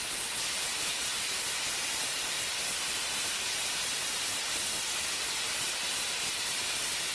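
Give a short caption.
Steam blowing off from the top of JA 1250 Dianna's locomotive boiler under full pressure, the safety valves lifting.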